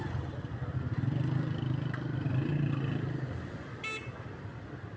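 Small motorcycle engines running close by in busy street traffic, a steady low drone, with one short horn toot about four seconds in.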